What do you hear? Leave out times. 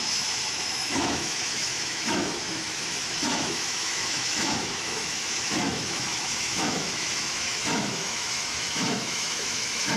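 AT&SF 3751, a 4-8-4 Northern steam locomotive, moving slowly under its own steam.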